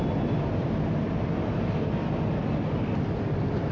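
Steady low rumble with a hiss above it, cutting in abruptly: outdoor harbour noise around a fireboat spraying water from its water cannons.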